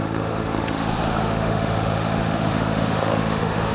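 Propeller engines of a skydiving jump plane running steadily on the ground, a constant droning hum that does not change.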